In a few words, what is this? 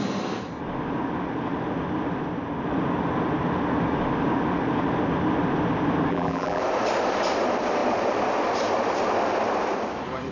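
room ambience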